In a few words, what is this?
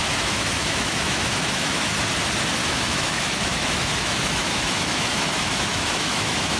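dam spillway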